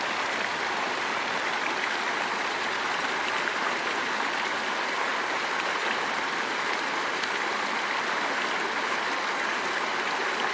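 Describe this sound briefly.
Purgatoire River flowing: a steady rush of running water with no change throughout.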